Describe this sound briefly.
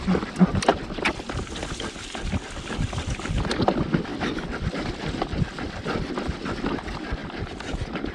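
Wind buffeting the microphone over the rumble and rattle of a mountain bike riding over rough ground, with scattered short knocks and clicks.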